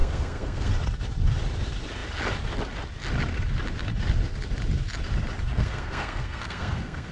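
Wind buffeting an action camera's microphone over the hiss and scrape of skis sliding on snow, easing a little near the end.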